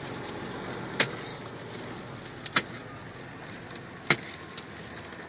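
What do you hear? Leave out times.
Steady road and tyre noise inside a car driving on a wet highway in rain.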